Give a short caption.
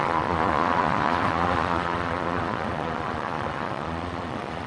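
Road traffic passing.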